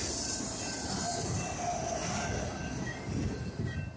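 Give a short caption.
Freight train of autorack cars rolling past a grade crossing, with wheel squeal and clicking over the rail joints.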